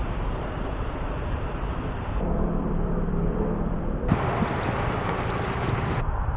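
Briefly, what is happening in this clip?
Narrowboat's diesel engine running steadily under way, a low hum beneath wind and water noise.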